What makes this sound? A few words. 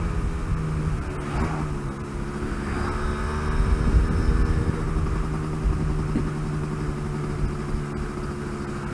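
motorcycle engine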